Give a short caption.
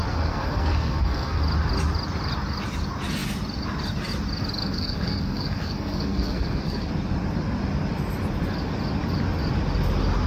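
Insects chirping in a quick, even pulsing rhythm, over a low rumble of outdoor ambience.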